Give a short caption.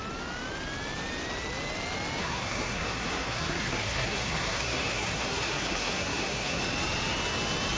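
Jet engine spooling up: a loud rushing noise with several whines rising in pitch one after another, growing steadily louder.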